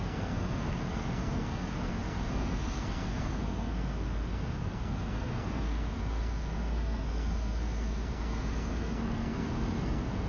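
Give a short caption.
KTM Duke 125's single-cylinder four-stroke engine running at a steady cruise through a road tunnel, mixed with heavy wind rumble on the camera microphone and the echoing noise of surrounding traffic.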